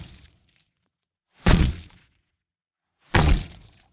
Magic Impact Body Hit
Body, Crash, Impact, Hit, Stab, Magic, Boom